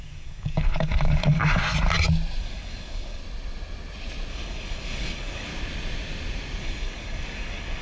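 Wind rumbling on the microphone over the hiss of surf, with a burst of knocks and rubbing from about a half to two seconds in.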